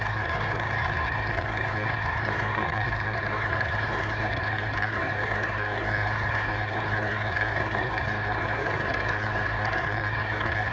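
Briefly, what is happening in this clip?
2019 Suzuki V-Strom 650's 645 cc V-twin engine running steadily while the motorcycle rides along at a constant pace, heard close up from the front crash bar.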